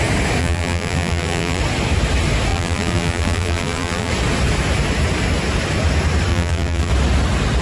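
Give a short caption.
Steady rushing hiss of fountain jets spraying and splashing into a pool.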